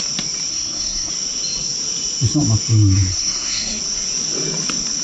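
Steady, high-pitched chorus of forest insects, with a few short chirps over it. A brief faint voice-like sound comes about halfway through.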